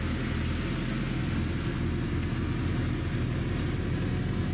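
Scania V8 520 truck's 16-litre V8 diesel engine running steadily while driving, heard from inside the cab.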